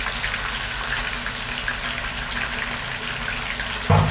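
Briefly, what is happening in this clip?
Raw chicken pieces sizzling in hot oil in a karahi, a steady frying hiss.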